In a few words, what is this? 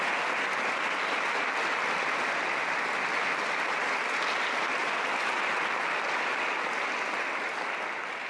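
applause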